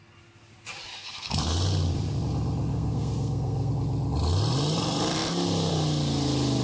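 Ram TRX's supercharged 6.2-litre Hemi V8 cranking and catching about a second in, then running loud at a fast idle through the exhaust, with one rev about four seconds in before it settles.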